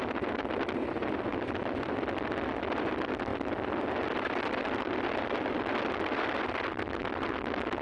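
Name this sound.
wind noise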